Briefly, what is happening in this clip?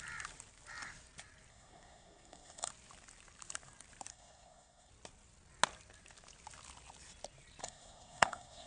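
Chunks of dry dirt crumbled and broken by hand into a tub of muddy water: crumbly crackles, sharp snaps and small splashes.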